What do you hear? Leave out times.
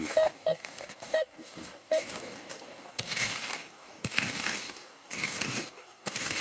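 A hand tool digging into gravelly soil.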